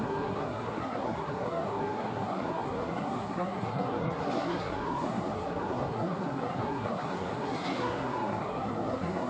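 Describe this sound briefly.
Steady rumble of road traffic on the bridge overhead.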